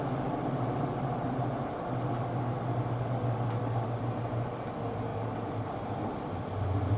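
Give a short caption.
Airport metro express train running through a tunnel, heard from inside the driver's cab: a steady rumble with a low hum.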